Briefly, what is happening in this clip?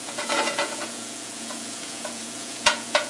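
Minced applewood smoked bacon sizzling in a metal sauté pan over a gas burner, its fat rendering as it crisps.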